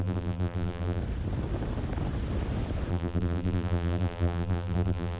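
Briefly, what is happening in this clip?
A moving car's steady wind and tyre noise, an even low rumble that does not change.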